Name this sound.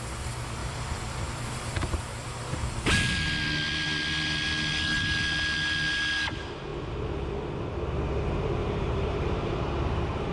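power drill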